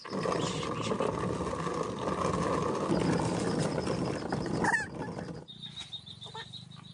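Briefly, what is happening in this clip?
Hand-turned stone quern grinding dried corn kernels.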